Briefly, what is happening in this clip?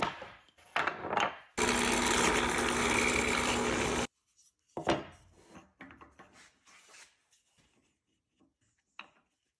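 A string of short woodworking power-tool sounds that start and stop abruptly, including a wood lathe spinning while a gouge cuts a wooden spindle and a circular saw cutting through plywood, with knocks in between.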